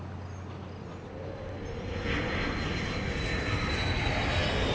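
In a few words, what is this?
train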